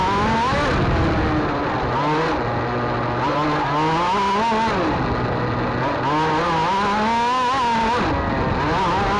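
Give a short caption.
Racing engine at full load, very loud, its pitch repeatedly climbing, dropping in quick steps through gear changes, and falling away as it lifts off.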